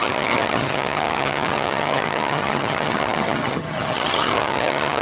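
Steady rumbling of fire engines standing with their engines running, with a brief hiss about four and a half seconds in.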